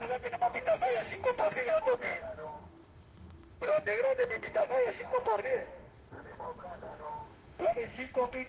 Speech > Solo speech
VENDEDOR DE PITAHAYA y DE PLATANO - LIMA - PERÚ
Vocal Sound. A group of street vendors, each with a megaphone advertising bananas, and another selling pitahaya on Colmena Street - Lima. Recorded with a Tascam DR 40.
VOCAL, peru, COLMENA, BANANA, PITAHAYA, lima, STREET, coster